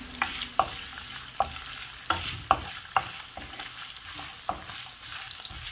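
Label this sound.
frying pan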